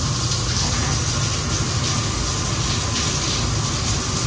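Shower running: a steady spray of water hissing in a small tiled room.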